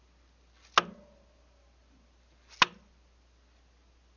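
Two sharp knocks about two seconds apart, one about a second in and one near three seconds: a dead blow hammer tapping a piston of a 2012 Cummins ISX diesel down into its new cylinder liner, a fraction of an inch per stroke.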